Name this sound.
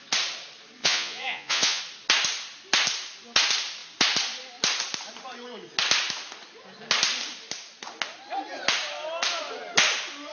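stockwhip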